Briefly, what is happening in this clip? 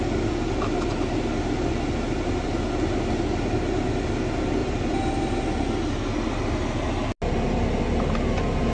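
Steady hum of a 2012 Jeep idling, heard from inside the cabin with the climate-control fan running.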